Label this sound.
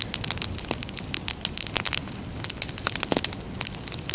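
fire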